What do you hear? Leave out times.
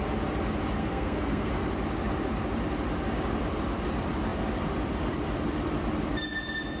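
Diesel locomotive engine running as an Eesti Raudtee locomotive and its work train of hopper and flat wagons roll slowly past, wheels on the rails.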